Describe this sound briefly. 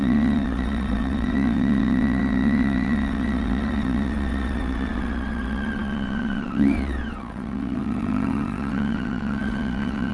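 Triumph Tiger 800 XCx's inline three-cylinder engine running at low road speed.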